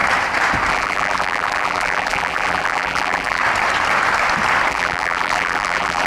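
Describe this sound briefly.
Large audience applauding: dense, sustained clapping of many hands.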